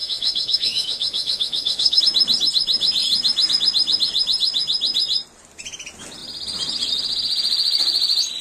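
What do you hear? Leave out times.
Timbrado Español canary singing long, very fast rolled trills.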